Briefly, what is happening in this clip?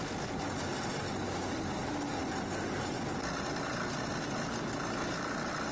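Predator 212 single-cylinder go-kart engine, governor removed, running at high revs under load on charcoal lighter fluid. It is a steady engine note that shifts in pitch and loudness a few times.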